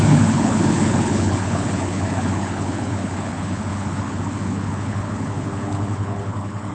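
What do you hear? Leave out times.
Road traffic.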